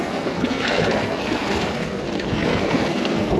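Gusty wind buffeting the microphone, with choppy river water splashing against a sailing canoe's hull and outrigger floats.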